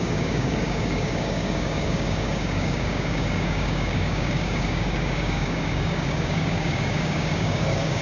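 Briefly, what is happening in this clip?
Chainsaw cutting through a maple trunk.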